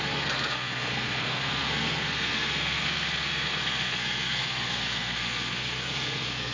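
A car engine idling steadily, over a constant hiss of outdoor background noise.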